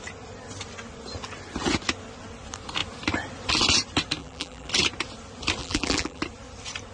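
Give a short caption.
Honeybees buzzing steadily around their hives on a cleansing flight.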